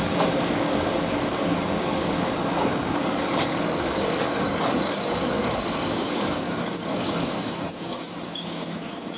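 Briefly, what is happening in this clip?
A long train of open coal wagons rolling slowly past.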